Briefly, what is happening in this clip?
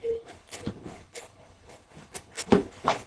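Plastic baby bottles and parts being set into a plastic steam-sterilizer tray: an irregular run of knocks, clicks and rubbing.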